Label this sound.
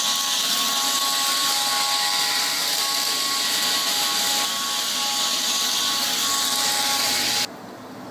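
model locomotive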